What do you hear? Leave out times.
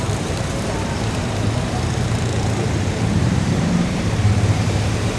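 Urban road traffic.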